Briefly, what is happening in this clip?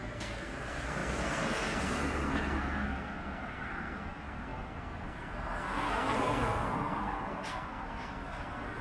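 Road traffic going by: motor vehicles pass one after another with a low engine rumble and swells of tyre noise.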